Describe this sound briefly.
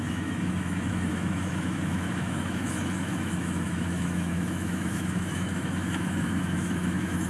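Kubota DC-105X combine harvester's diesel engine running steadily while it cuts and threshes rice, a constant mechanical hum that grows gradually louder as the machine comes closer.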